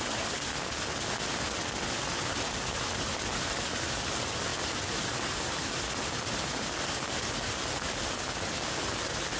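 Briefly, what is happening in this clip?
Falling water pattering steadily, like rain on a surface, without a break.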